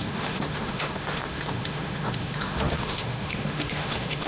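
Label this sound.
dog chewing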